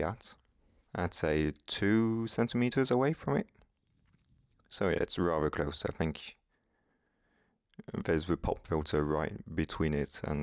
Speech > Solo speech
250728 Rode NT5-O Speech test
Subject : Testing 3 microphones in my reverbery room (Sennheiser MKE-600 , NT5 cardioid and omni capsule). At night with my house-mate sleeping and maybe a little ill so my voice isn't probably in it's best shape but tada. Date YMD : 2025 July 28 Location : Albi France. Rode NT5 with a omni capsule with a pop filter. Weather : Processing : Trimmed and normalised in Audacity. Notes : Speaking in a corner, into a clothes closet (to minimise the reverb by absorbing it with the clothes and shield it from the room via the doors.).
gear-testing, hardware-testing, Male, microphone-test, nt5-o, Omni, pop-filter, rode, test, voice